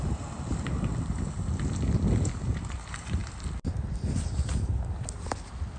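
Wind buffeting a phone's microphone: a steady low rumble with one brief dropout just before the four-second mark.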